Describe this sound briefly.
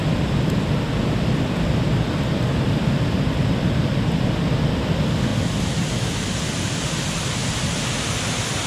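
Waterfall and rapids rushing: a loud, steady, dense wash of falling water.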